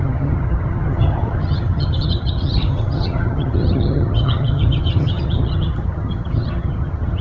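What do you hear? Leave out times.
Small birds chirping repeatedly in short, high calls, over a steady low rumble.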